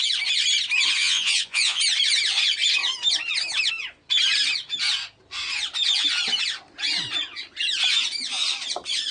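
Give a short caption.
A flock of Indian ringneck parakeets squawking and chattering, shrill calls coming in long runs broken by a few short pauses.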